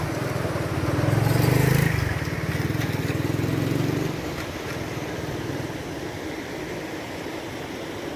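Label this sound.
vehicle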